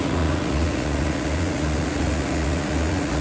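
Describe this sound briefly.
Diesel multiple-unit railcar's engines idling as the train stands at the platform: a steady low throbbing with an even hum.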